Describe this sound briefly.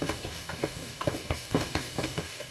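Wooden spoon stirring and scraping garlic and onion in a non-stick pot, with repeated knocks and scrapes over the light sizzle of the oil.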